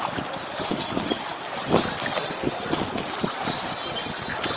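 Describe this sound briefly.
Pool water sloshing and splashing as a small child wades through it, pushing the water with her arms, with many small irregular splashes.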